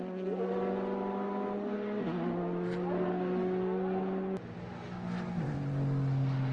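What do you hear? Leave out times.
Ford Cosworth 90° V8 of a historic Formula 1 car accelerating hard through the gears, its pitch climbing in each gear and dropping sharply at each upshift, several times over.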